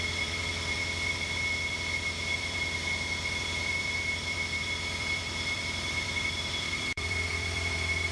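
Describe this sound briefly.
Vactor vacuum truck running, its suction hose drawing out a tank through the manway: a steady high whine over a low hum.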